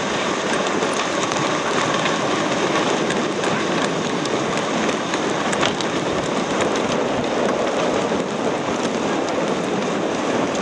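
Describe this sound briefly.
Dog sled runners sliding over a snow trail: a steady hissing rush of snow noise with a few faint clicks.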